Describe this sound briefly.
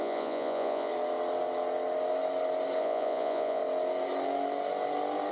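Pure stock race car's engine running hard at racing speed, heard from inside the caged cockpit.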